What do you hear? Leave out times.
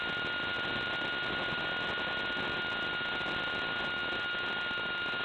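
Electric motor and propeller of a Dynam Hawk Sky RC plane running at steady cruise throttle, picked up by the onboard camera microphone and sent over the analog video link: a loud steady rush of prop and wind noise with a constant high motor whine.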